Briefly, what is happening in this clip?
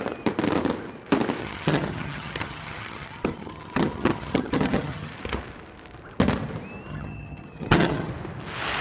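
Fireworks display: aerial shells bursting in a rapid, irregular series of bangs, with a hissing crackle between them.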